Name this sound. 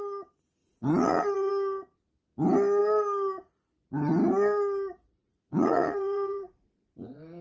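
dog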